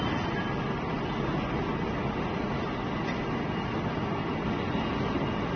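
Spiral conveyor running steadily as it carries cartons around its helical track: a continuous, even machine rumble and hiss. A few brief high-pitched tones sound near the start.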